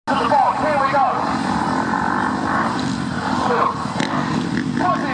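Motocross bike engine running steadily at low revs, with a man's voice talking over it on and off.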